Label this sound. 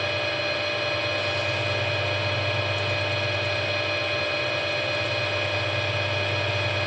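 lathe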